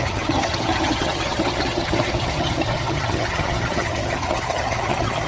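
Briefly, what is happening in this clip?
Water from a backyard pond stream cascading down a small rock spillway into the pond: a steady trickling rush of falling water.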